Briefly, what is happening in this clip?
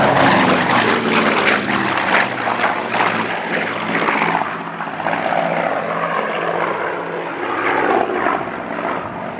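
Grumman F7F Tigercat's twin Pratt & Whitney R-2800 radial engines running at high power as it flies past and pulls up into a climb.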